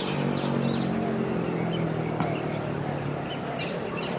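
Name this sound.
engine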